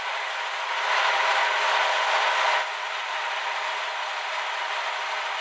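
Bandit 1850 wood chipper's Caterpillar diesel engine running steadily. It gets louder from about half a second in, then drops back abruptly about halfway through.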